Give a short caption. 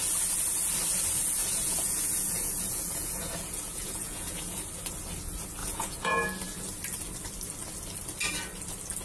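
Butter-and-garlic sauce sizzling and bubbling in an aluminium pan after chicken stock has been poured in, the hiss slowly dying down as it settles. A silicone spatula stirring it gives a few sharp knocks and scrapes against the pan.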